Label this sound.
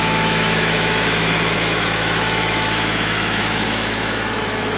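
tractor engine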